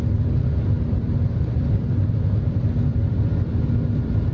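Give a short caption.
Steady jet-engine noise and rushing airflow heard inside an airliner cabin at a window seat over the wing, while the plane climbs after takeoff. It is a deep, even rumble with a few faint steady humming tones above it.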